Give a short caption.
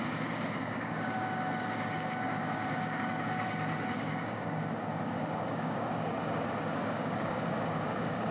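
Combine harvester running while cutting wheat: a steady engine and machinery drone with a low hum.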